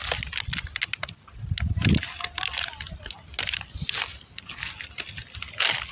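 Plastic bags and chemical packets crinkling and rustling as they are handled, with scattered sharp clicks; the sharpest click comes about three and a half seconds in.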